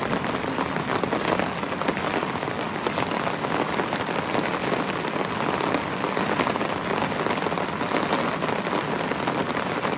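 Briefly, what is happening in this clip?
Steady rain falling, a dense patter of drops over an even hiss that holds at the same strength throughout.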